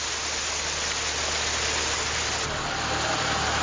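Pumped floodwater gushing out of a large discharge hose onto the ground: a steady rushing noise over a low engine hum. The hiss thins out about two-thirds of the way through.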